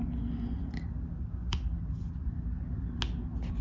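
Small, sharp clicks of a diamond-painting drill pen working on resin drills, two plain ones about a second and a half apart with a few fainter ticks between, over a low steady background hum.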